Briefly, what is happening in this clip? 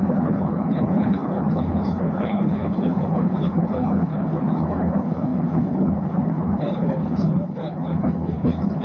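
Steady, loud road and engine noise inside the cabin of a car moving at highway speed, a constant low rumble with no change in pitch.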